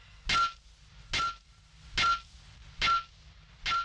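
Evenly spaced sharp metallic clanks, each ringing briefly at the same pitch, four of them a little more than one a second: a rhythmic percussion effect in the film soundtrack.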